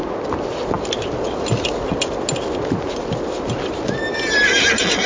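Horses' hooves clopping irregularly on packed ground, with one horse whinnying about four seconds in.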